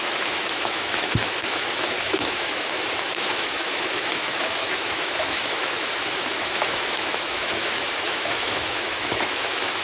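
Pouring rain falling through woodland as a steady hiss, with scattered sharper drop ticks close by, a few of them louder about one and a half to three and a half seconds in, and a soft low thump just before one and a half seconds in.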